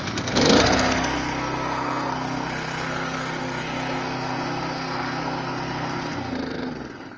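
Kyoritsu Wing Mower's small four-stroke engine being recoil-started. It catches about a second in and then idles steadily. Near the end its pitch drops and it winds down as it is shut off. This is a short test run after an engine oil change and V-belt cover refit, to check that the belt does not rub.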